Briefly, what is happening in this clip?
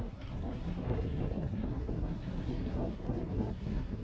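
Wind buffeting the microphone: a loud, steady low rumble. Through it come frequent short knocks, footfalls of a runner on wooden pier decking.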